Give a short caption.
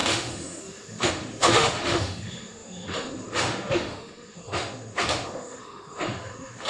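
Excavator working.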